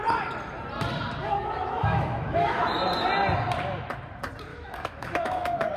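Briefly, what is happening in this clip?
Voices of players and onlookers calling out through a volleyball rally, with sharp smacks of the ball and its bounces on the hardwood floor echoing in a large gym.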